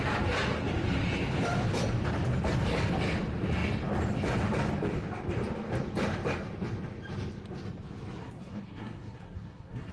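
Container flat wagons of a freight train rolling past, wheels clicking over the rail joints. The sound fades away after the last wagon passes, about six or six seconds in.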